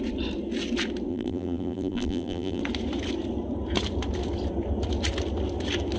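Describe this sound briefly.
Hands working fish free of a nylon cast net: scattered crackling and rustling of the mesh with wet squishing of the fish, over a steady low hum.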